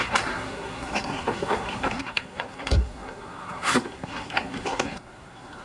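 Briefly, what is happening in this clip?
A person huffing out breaths around a mouthful of hot food.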